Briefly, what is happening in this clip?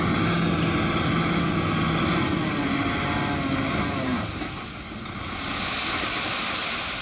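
Dump truck's diesel engine running as its hydraulic hoist tips the loaded bed and the sand slides out.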